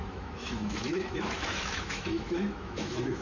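Gloved hands working in a stainless steel mixing bowl: a run of quick clicks and rustles from about half a second in, under a man's low, unclear talk.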